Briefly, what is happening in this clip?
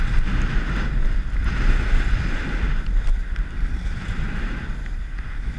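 Skis, Salomon Rocker II, scraping and hissing over packed snow through a series of turns.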